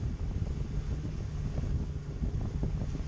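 Outboard motor running steadily as the boat trolls, with heavy wind buffeting on the microphone and water rushing in the wake.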